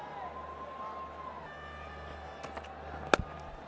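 Stadium crowd murmur over a steady low hum, then a single sharp crack about three and a half seconds in: a cricket bat striking the ball.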